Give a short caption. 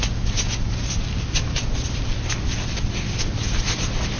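Hands rubbing and pressing over a patient's back and clothing during soft-tissue work: irregular soft rustling and brushing, over a low steady room hum.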